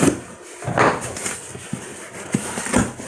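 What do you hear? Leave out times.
Cardboard shipping box being handled and opened on a tabletop: a few separate scrapes and knocks of cardboard.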